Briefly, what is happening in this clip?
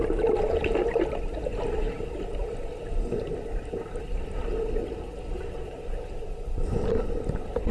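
Muffled underwater sound of a swimming pool picked up by an action camera in its waterproof housing: a steady hum with scattered sharp knocks and clicks.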